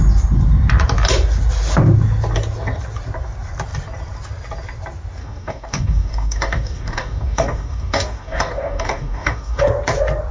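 Light metallic clicks and taps as a wheel bolt is threaded in by hand on a car's rear wheel. Two louder knocks come about one and two seconds in.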